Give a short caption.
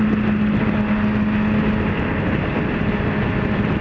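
Motorcycle engine running at steady highway cruising speed, with heavy wind and road noise.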